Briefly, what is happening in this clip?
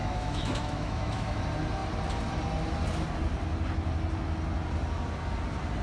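City bus on the move, heard from inside the cabin near the front: a steady low engine and road drone with a faint whine above it, and a few light clicks.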